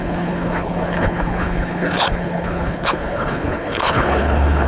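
Motorcycle engine running at low speed with a steady low hum, broken by a few sharp clicks or knocks about two, three and four seconds in; a deeper, louder engine hum comes in near the end.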